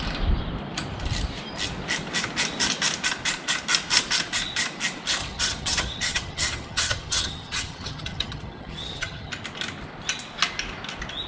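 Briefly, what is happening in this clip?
Hand socket ratchet clicking in quick runs of strokes as it snugs up the propeller hub bolts, which have 13 mm heads.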